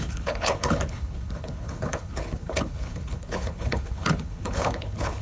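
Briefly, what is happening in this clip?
Brass garden hose coupling being threaded by hand onto a water heater's drain valve: irregular small metallic clicks, scrapes and rattles.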